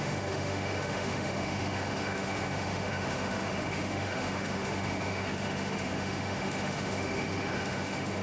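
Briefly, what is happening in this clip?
Semi-automatic kraft paper bag making machine running: a steady mechanical clatter over a low motor hum, with a steady high whine and a higher tone that comes and goes.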